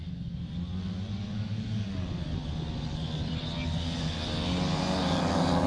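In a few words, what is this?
racing motorcycle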